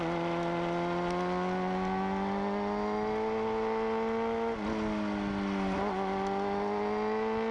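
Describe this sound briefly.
Sport motorcycle engine heard from the bike itself as it is ridden on a twisting road. Its pitch climbs and drops sharply several times with the throttle.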